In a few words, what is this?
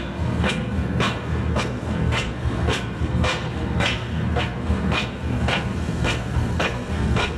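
forging hammer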